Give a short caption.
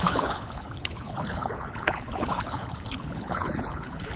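Kayak paddle strokes through calm water.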